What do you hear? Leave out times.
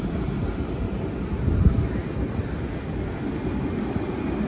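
Electric multiple-unit passenger train passing close by at low speed.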